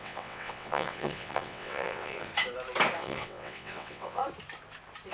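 Background chatter of men's voices in a coffeehouse, broken by a few sharp clicks and knocks.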